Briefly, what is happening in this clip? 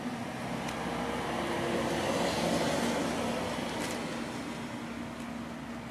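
Outdoor background: a steady low hum with a few faint high chirps and small clicks early on.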